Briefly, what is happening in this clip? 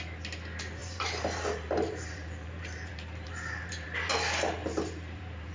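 A serving spatula clattering and scraping against a plate and pan while a thick cooked taro-leaf mash is served out: a few sharp knocks.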